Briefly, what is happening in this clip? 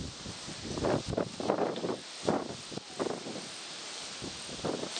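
Wind buffeting the microphone in uneven low rumbles, over a steady hiss of wind through grass.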